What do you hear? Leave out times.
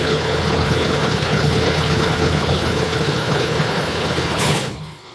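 Two-post car lift's electric hydraulic pump motor running in four bursts.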